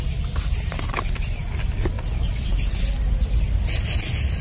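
Outdoor ambience: a steady low rumble with faint bird chirps and a couple of light clicks about a second in.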